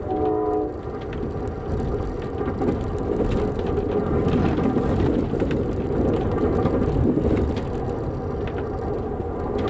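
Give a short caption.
Rumbling and rattling inside a moving Amtrak passenger car: wheels running on the rails and the car's fittings clattering over a bumpy stretch of track.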